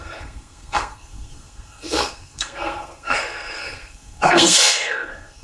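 A man's tickle-induced sneezing: several short breathy bursts lead up to one forceful sneeze about four seconds in, by far the loudest sound.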